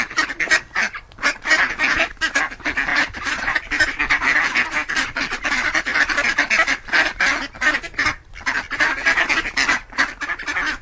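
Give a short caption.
A flock of ducks and geese quacking and honking, many calls overlapping without a pause.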